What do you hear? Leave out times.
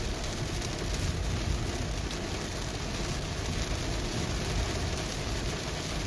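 Heavy rain drumming on a car's roof and windshield, heard from inside the cabin as a dense, steady hiss over a deep rumble of the moving car.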